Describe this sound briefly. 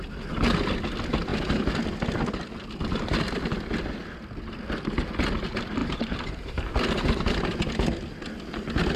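Mountain bike riding fast down a dirt trail: a steady rush of tyres on dirt, broken by frequent knocks and rattles from the bike as it hits bumps.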